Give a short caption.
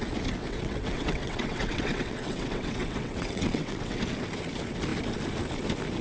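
Dog sled running along a packed snow trail, its runners sliding over the snow in a steady rushing noise that is heaviest in the low end.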